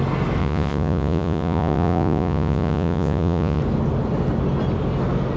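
A boat's engine running steadily as a low, even hum, under a haze of wind and water noise.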